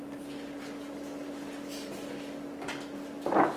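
Large paper shopping bag rustling and crinkling as hands grip and move it, a short cluster of crackles near the end. Before it, only a faint steady hum.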